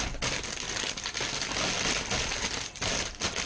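Plastic bags of model-kit parts crinkling and rustling as they are handled and shifted in a cardboard box, with small irregular clicks throughout.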